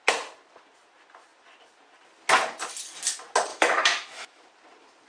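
Tools and wooden pieces knocked and set down on a wooden workbench during a glue-up: one sharp knock, then a quick clatter of several knocks about two seconds in.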